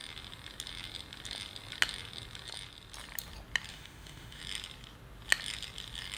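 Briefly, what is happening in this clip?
Hand-cranked eggbeater drill boring a small hole in a brass plate held in a metal vise.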